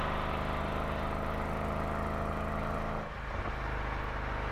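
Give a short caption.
Engine of a moving road vehicle running under load.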